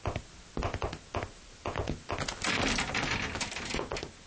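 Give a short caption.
Scattered light knocks and clicks.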